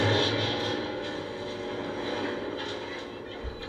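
Piano crashing down in a TV drama scene: a sudden crash, then its jangled strings and wood ringing on and slowly dying away.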